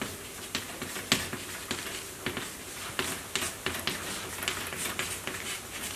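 Chalk writing on a blackboard: faint, irregular taps and short scrapes as each letter is stroked on.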